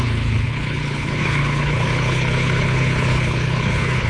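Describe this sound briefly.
ATV engine running under way at a steady pace, dipping briefly now and then as the throttle eases and picks up again.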